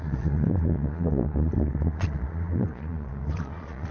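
Wind buffeting the camera microphone in a low, uneven rumble, with a few faint footsteps on wooden steps.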